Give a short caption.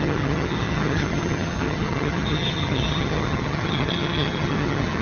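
Blue ICF passenger coaches of an Indian Railways express rolling past close by, a steady rumble and clatter of wheels on the rails as the train picks up speed.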